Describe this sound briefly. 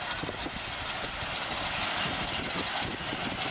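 A 1904 Cagney 15-inch gauge 4-4-0 steam locomotive running with riding cars behind it, its exhaust puffing and its wheels running on the rails. It grows steadily louder as it draws near.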